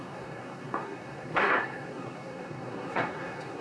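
Wooden spoon knocking and scraping against a stainless steel pot while stirring rice: four sharp knocks, the loudest about one and a half seconds in with a short metallic ring.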